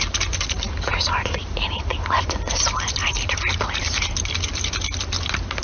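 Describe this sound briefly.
Soft whispering over quick tapping and handling clicks from fingers on a small hand-held container.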